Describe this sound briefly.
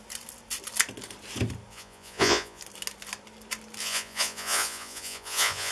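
Aluminium foil crinkling and tearing as a wrapped packet is unpicked by hand, with small scissors snipping through the foil: an irregular run of crackles and short rustles.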